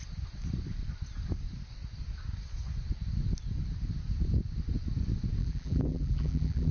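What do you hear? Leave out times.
Steady, high-pitched drone of insects in the forest.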